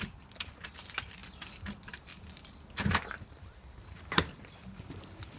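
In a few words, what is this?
footsteps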